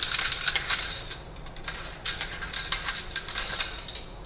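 Metal clinking and jingling as the brass mounting collar and washers are unscrewed by hand from a kitchen faucet's threaded shank: repeated light, high-pitched clinks.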